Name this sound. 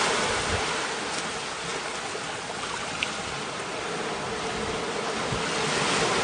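ocean waves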